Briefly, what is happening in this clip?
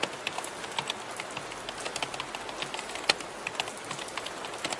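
Steady rain with computer-keyboard typing clicks scattered throughout.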